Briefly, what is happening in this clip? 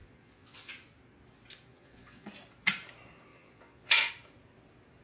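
Kitchen utensils being handled: a few separate clinks and knocks of a metal mixer whisk and a glass bowl.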